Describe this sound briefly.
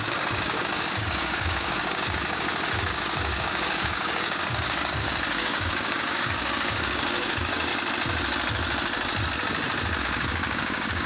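Donghai single-cylinder horizontal diesel engine running steadily, belt-driving an alternator to power a sound system.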